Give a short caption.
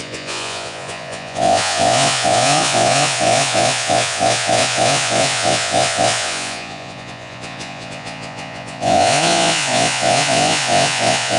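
Husqvarna 181 two-stroke chainsaw making test cuts into a tree trunk. It runs at full throttle in four bursts.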